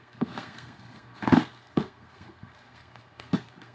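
Bubble wrap and plastic packaging rustling and crinkling as it is handled and pulled off a boxed chainsaw, in a handful of short, sharp crackles, the loudest about one and a half seconds in.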